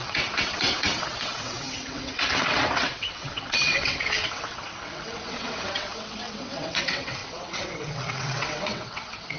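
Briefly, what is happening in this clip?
Oil sizzling steadily in a kadhai as besan-battered eggplant fritters deep-fry, with a metal skimmer clinking and scraping against the pan several times.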